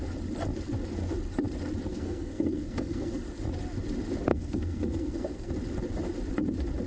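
A six-person outrigger canoe moving under paddle: a steady low rush of water and wind on the hull-mounted microphone, with light knocks about once a second.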